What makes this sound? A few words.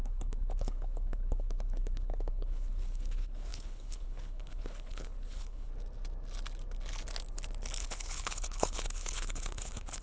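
book pages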